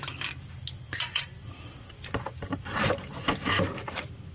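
Metal valvetrain parts from a 5.3 L V8 being pushed one by one into a marked cardboard box, giving scattered light clicks and scrapes. Two louder rustling scrapes come about three seconds in and again just after.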